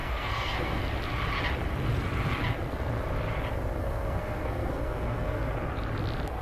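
Car driving: steady low engine and road rumble.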